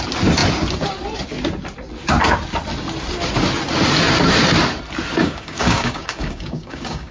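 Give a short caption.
Long cardboard box holding a metal box spring being handled and tipped: scrapes, rustling and scattered knocks.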